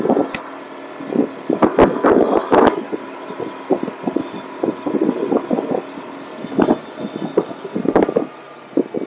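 Wind buffeting the microphone of a camera worn by a motorcycle rider, in irregular flapping gusts that are loudest about one and a half to two and a half seconds in and again near the end. The motorcycle's engine runs steadily underneath while cruising.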